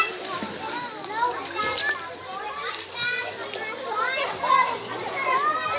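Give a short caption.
A group of children shouting and squealing as they play in a swimming pool, many high-pitched voices overlapping throughout.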